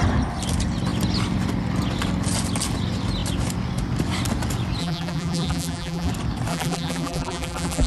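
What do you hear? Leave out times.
A ridden mare's hooves clip-clopping on a packed dirt and gravel drive, a steady run of light, sharp hoofbeats as she walks along.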